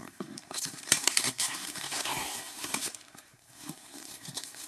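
Plastic shrink-wrap being torn and peeled off a sealed vinyl record box set: irregular crinkling and crackling, with a short lull about three and a half seconds in.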